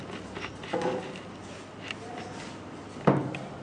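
A sponge dabbing ink through a paper stencil onto a t-shirt on a wooden table: a few soft taps, then one heavy knock on the table about three seconds in.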